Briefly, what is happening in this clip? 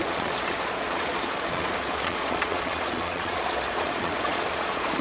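Stream water running steadily.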